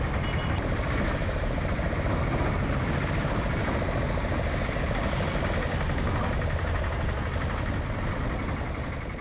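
Steady road and vehicle noise from travelling along a road, with wind on the microphone, fading out near the end.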